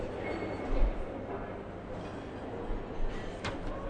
Background Sound, Sage Gateshead - 10:15PM
Some background ambience I recorded after a performance of Pierrot Lunaire at the Sage Gateshead. Enjoy :)